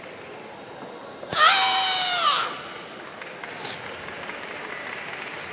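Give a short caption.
A female karateka's kiai shouts during the kata Unsu.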